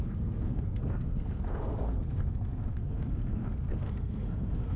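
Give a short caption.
Wind buffeting the microphone of a moving rider: a steady, heavy low rumble.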